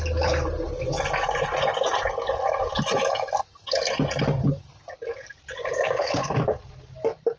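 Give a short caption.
Tap water running into a kitchen sink during dishwashing, coming and going in stretches as items are rinsed.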